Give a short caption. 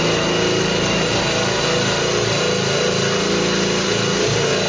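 Drill spinning a rubber decal eraser wheel against a fiberglass hull, rubbing off old decals and their glue.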